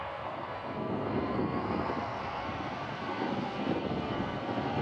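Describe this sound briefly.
Airbus A320-family twin jet's engines spooling up to takeoff thrust.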